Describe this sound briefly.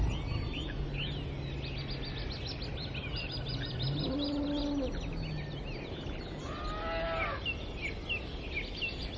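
Wild birds calling and chirping over a steady outdoor background, opening with a fast run of repeated harsh calls and later scattered chirps and whistles.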